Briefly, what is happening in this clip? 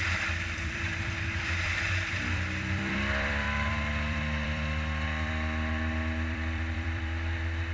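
Boat motor running under way.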